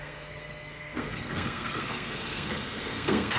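Elevator cab's sliding doors and door operator moving. A steady hum cuts off about a third of the way in, and a few sharp clicks come near the end.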